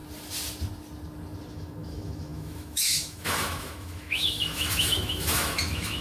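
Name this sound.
parrot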